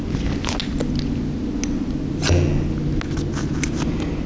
Sound effects > Human sounds and actions
20250511 1617 cutlery 3 phone microphone
atmophere, recording